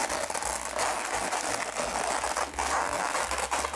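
Latex 260 modelling balloons rubbing and crackling against each other and the hands as two inflated bubbles are twisted together.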